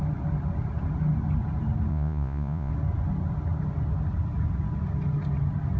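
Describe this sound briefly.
Steady low rumble of a vehicle running.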